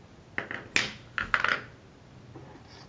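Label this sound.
colored pencils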